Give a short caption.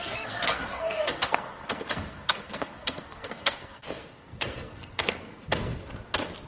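Rubber space hoppers bouncing on pavement, a run of short irregular thuds.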